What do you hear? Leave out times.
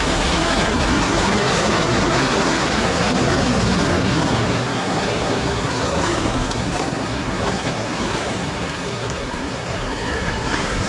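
Sea surf washing and breaking against a rocky shore: a steady rushing noise that swells and eases.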